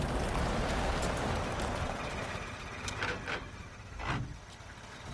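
Vintage truck's engine running as it drives, a steady rumble that dies away after about two and a half seconds. A few short, sharp knocks or crunches follow.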